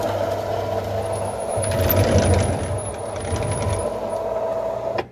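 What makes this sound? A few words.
sliding window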